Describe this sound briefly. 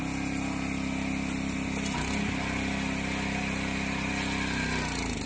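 Small engine of a hydraulic universal rail wrench running steadily to drive its hydraulic pump.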